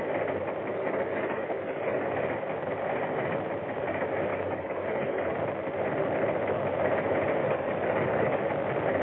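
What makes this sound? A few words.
train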